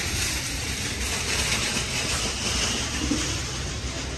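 Rushing air: a steady hiss over a low rumble that swells through the middle and fades near the end.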